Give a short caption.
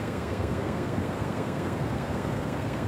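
Waterfall: a wide sheet of fresh water pouring over a low weir and rushing over rocks, a steady, unbroken rush of water.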